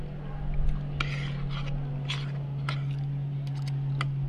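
A metal spoon and fork scraping and clinking against a ceramic plate, about half a dozen short strokes, over a steady low hum.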